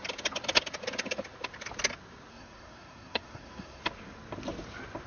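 Light metal clicking and clattering from tightening a lathe's quick-change tool post nut with a wrench, with the boring bar in its holder. A quick run of small clicks over the first two seconds, then a few single clicks near the end; the lathe is not running.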